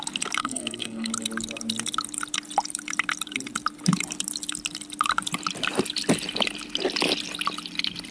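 Water bubbling and dripping out of a leaking buried water pipe into the flooded hole around it, a run of small irregular splashes and plops. The leak comes from a cracked pipe.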